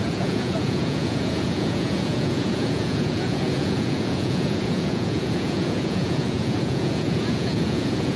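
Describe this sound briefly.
Steady, loud roar of a swollen mountain river in flood, its muddy torrent rushing and churning past the bank.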